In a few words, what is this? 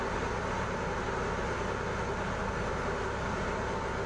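diesel engine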